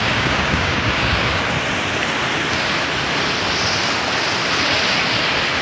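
Sea waves breaking and washing over shoreline rocks, a steady rushing hiss of surf, with a low uneven rumble of wind on the microphone.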